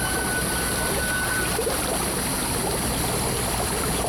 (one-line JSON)
{"title": "Taomi River, Puli Township, Taiwan - sound of water streams", "date": "2015-08-12 06:06:00", "description": "Early morning, Bird calls, sound of water streams, Crowing sounds\nZoom H2n MS+XY", "latitude": "23.94", "longitude": "120.94", "altitude": "452", "timezone": "Asia/Taipei"}